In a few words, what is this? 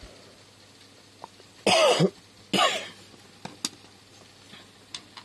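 cough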